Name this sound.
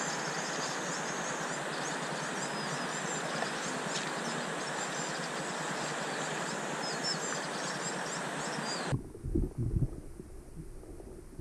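stream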